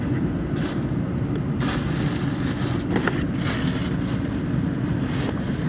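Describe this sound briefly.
Steady low rumble of a car in motion heard from inside the cabin, engine and road noise, with a few brief light clicks and rustles.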